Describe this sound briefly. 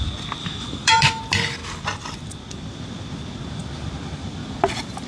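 Serving utensil clinking and knocking against a pot and plates as curry chicken back is dished out: about ten sharp, irregularly spaced clinks, some of them ringing briefly.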